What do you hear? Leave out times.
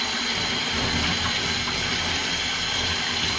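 Kitchen tap running a thin, steady stream into a stainless-steel sink, splashing over a salt-cured mackerel fillet as the salt is rinsed off it by hand.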